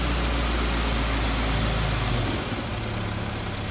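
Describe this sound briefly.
Jeep CJ5 engine running, with new spark plugs and a new valve cover gasket.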